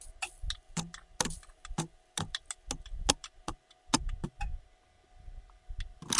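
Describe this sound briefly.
Metal tongs clicking and aluminium foil crinkling as cubes of smoked beef are turned in a foil tray.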